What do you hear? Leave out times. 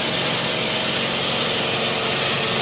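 An engine idling steadily.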